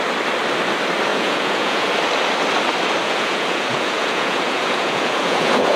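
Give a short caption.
Ocean surf washing onto a beach.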